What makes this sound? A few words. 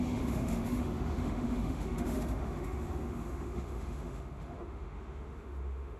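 train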